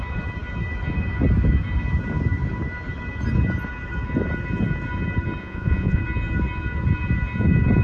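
Railroad crossing warning bells ringing continuously, a steady high ringing tone, over gusty low rumbling of wind on the microphone.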